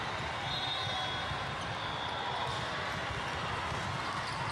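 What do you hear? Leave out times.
Volleyball hall ambience: many voices chattering and calling, with balls thumping on the courts and short high-pitched squeaks now and then.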